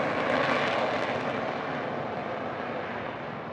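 The twin Rolls-Royce Avon turbojets of a BAC Lightning F6 running on full reheat as it accelerates down the runway away from the listener, a dense jet roar that fades steadily and loses its top end as it draws away.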